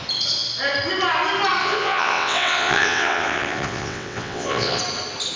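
Live basketball game sound on a gym floor: sneakers squeaking in short high squeals on the hardwood, the ball bouncing, and players calling out.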